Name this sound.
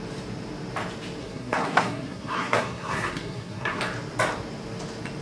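craft materials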